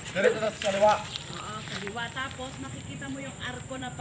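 Distant voices, loudest in the first second or so, over outdoor background with many short high chirps and a steady high-pitched hiss.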